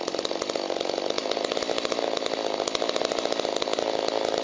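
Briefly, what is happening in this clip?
Two-stroke chainsaw cutting into a very large tree trunk, running steadily under load.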